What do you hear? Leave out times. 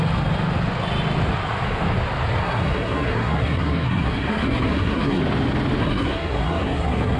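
Busy street traffic heard from a horse carriage moving through it: a steady, loud rumble of engines and road noise.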